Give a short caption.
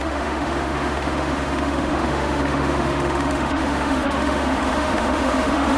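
Single-engine Airbus AS350-type helicopter, its main rotor and turbine running continuously as it flies in and descends to land.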